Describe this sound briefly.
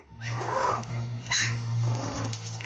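Four-week-old Prague Ratter puppies growling in play in short, irregular bursts as they tussle, with a few sharp clicks among them.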